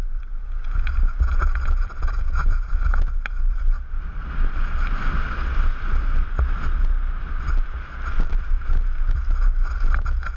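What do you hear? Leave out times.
Wind buffeting the microphone of a helmet-mounted camera on a mountain bike descending a rough dirt trail, with constant rattling and knocks from the bike over the ground.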